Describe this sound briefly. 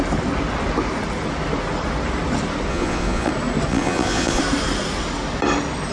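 Wire whisk stirring thick carrot cake batter in a bowl, a faint steady scraping and slapping.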